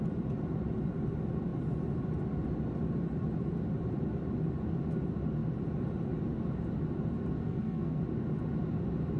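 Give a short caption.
Steady cabin noise inside an Airbus A330-300 on descent.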